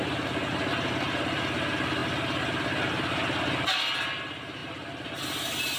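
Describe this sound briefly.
Engine-driven circular sawmill running while its large blade rips lengthwise through a sengon log.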